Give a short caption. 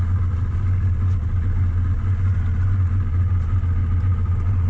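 Boat's outboard motor running at a steady idle: an even, unchanging low hum.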